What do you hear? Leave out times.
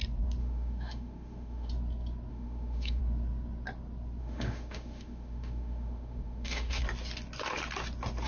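Scattered clicks and taps of small diecast cars and plastic packaging being handled.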